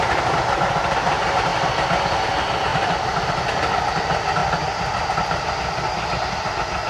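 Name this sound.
electric train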